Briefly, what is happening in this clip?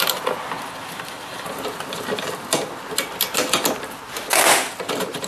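Socket ratchet clicking in short irregular runs as it backs out the 8 mm bolts holding a lawnmower's air filter housing.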